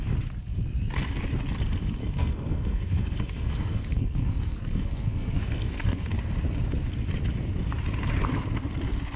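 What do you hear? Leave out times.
Wind rushing over the handlebar-mounted camera's microphone while a mountain bike rolls fast down a dirt and gravel trail, its tyres crunching on the ground, with a few sharp knocks from bumps.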